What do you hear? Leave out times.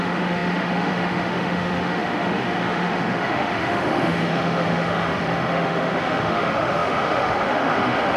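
Steady low engine hum over a wash of outdoor mechanical, traffic-like noise.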